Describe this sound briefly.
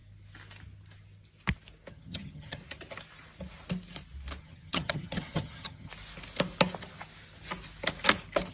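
Kitten's claws scratching and catching on a rope-wrapped scratching post as it bats at it, with irregular clicks, scrapes and soft taps coming thick and fast.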